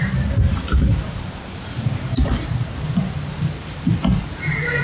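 Typing on a computer keyboard: sparse, irregular keystroke clicks, two coming close together about halfway through.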